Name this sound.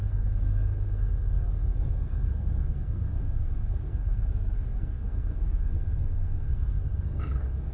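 rumble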